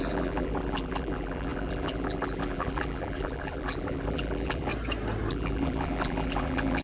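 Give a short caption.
Heavy earthmoving machinery's diesel engine running steadily.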